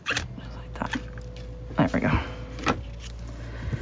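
Metal hand punch for setting eyelets, with a pink handle, clicking as it is squeezed through a layered paper tag to make the eyelet hole, then knocking as it is handled and set down. A sharp click about a third of a second in is the loudest, with softer clicks and knocks following about every second.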